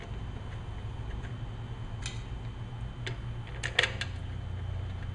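A few light metal clicks and ticks as small screws are hand-started and wiggled into a lawn mower carburetor's diaphragm cover, over a steady low hum. The loudest clicks come about three and a half seconds in.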